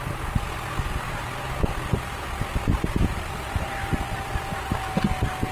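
Electric heat gun's fan running steadily, blowing hot air to soften PVC, with irregular low thumps of the plastic pieces being handled and pressed. A thin steady whine joins about three and a half seconds in.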